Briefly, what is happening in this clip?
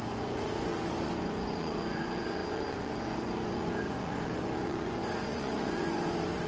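New York City subway train running, a steady drone with several humming tones that waver slightly.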